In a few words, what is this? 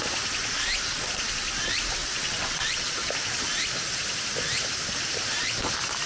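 animal call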